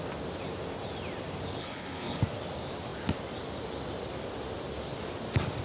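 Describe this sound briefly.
Sharp thumps of a soccer ball being kicked and landing, about ten in all.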